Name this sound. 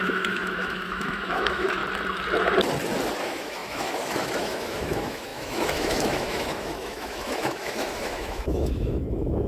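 water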